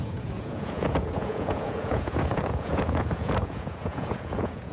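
Truck engine running under load with a steady low rumble while wind buffets the microphone. A run of sharp knocks and rattles comes through the middle.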